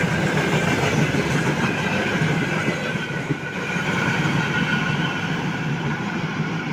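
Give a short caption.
Freight wagons rolling past at speed: a steady, loud rumble and clatter of steel wheels on the rails.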